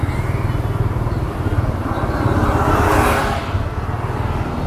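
Motorcycle engine running at low speed with road noise, a steady low hum throughout; a louder rush of noise swells and peaks about three seconds in.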